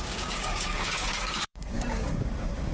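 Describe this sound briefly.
Engine and road noise of a moving car, a steady low rumble with a few sharp clicks.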